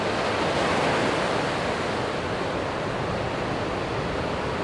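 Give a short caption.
Ocean surf breaking and washing up the beach.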